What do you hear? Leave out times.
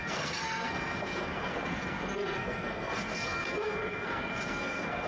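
Freight wagons rolling slowly past on jointed track, the wheels clicking and clanking with occasional squeals, over the low running of diesel locomotive engines.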